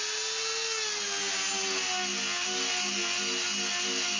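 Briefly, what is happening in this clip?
Dremel rotary tool with a small sanding drum running at high speed, sanding the inside of holes in a carbon fibre sheet.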